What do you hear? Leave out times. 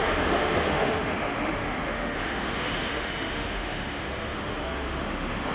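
A motor vehicle running nearby.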